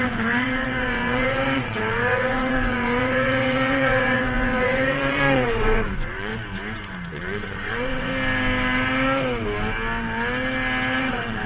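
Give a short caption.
Ski-Doo snowmobile engine revving under throttle, its pitch wavering up and down as the throttle is worked.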